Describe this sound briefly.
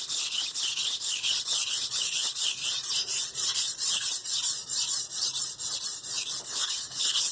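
Steel blade of a KitchenAid santoku knife stroked rapidly back and forth on a wet Shapton Pro 320-grit whetstone, making a rhythmic, gritty scraping. After a quiet stretch, a soft knock and a short first run of strokes.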